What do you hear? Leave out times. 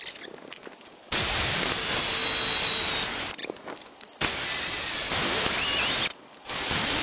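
Kobalt 24V cordless drill drilling holes through a metal bracket, four runs of the motor with a steady whine.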